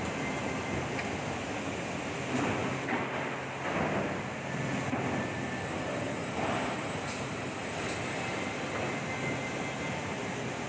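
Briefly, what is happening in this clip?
Plywood sanding machine running: a loud, steady industrial noise with small rises and falls and a faint low hum underneath.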